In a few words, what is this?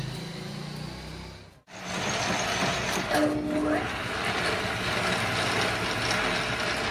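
metal lathe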